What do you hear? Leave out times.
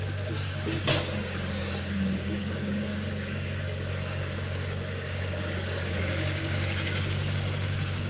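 Caterpillar mini excavator's diesel engine running steadily while it digs.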